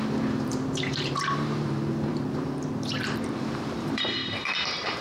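Liquor poured from a glass decanter into whiskey tumblers in short splashing pours, with a bright ringing clink of glass on glass a little past three and a half seconds in and a few lighter knocks after it.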